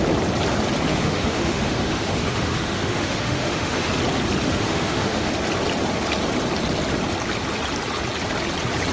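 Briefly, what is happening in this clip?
Lake water breaking and washing over a rocky, pebbly shore.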